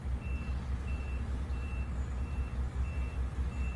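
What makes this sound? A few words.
reversing alarm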